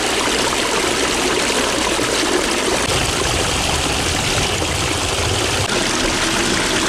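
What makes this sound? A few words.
waterfall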